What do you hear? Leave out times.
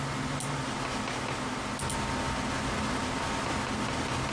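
Logitech G400 gaming mouse buttons clicking at irregular intervals as the pointer drags settings sliders, some clicks sharp and bright, others duller.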